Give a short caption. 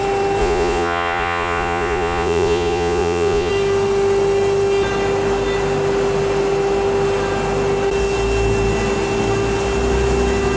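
ATC CNC wood router running, its spindle giving a steady high whine over a dense mechanical hiss.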